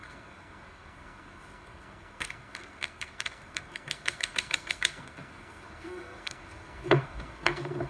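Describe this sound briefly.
Handling of a folded paper cube and paper sheets on a wooden table.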